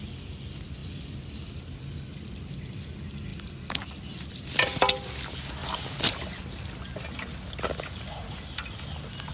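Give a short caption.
Low steady outdoor background with faint rustling as a freshly caught fish is handled on dry grass and soil.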